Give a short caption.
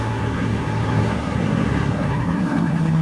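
Vehicle burnouts.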